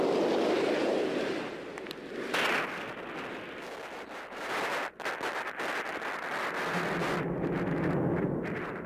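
Space Shuttle launch roar as the main engines ignite and the vehicle lifts off: a loud, dense rushing rumble. It is strongest at first, has a brief sharper burst about two and a half seconds in, then settles to a steady roar.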